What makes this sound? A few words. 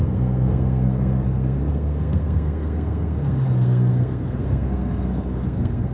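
car engine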